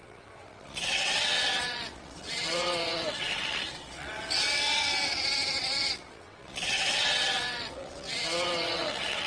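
Sheep bleating: six bleats, starting about half a second in, in two matching sets of three, the longer ones quavering.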